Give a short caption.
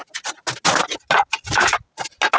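Loose, dismantled pallet boards being handled and laid down on a concrete floor: irregular wooden knocks and clatters, with some scraping as boards slide into place.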